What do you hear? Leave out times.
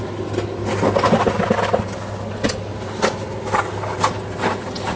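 Gloved hands pressing and working gritty castable refractory mix into a steel ring.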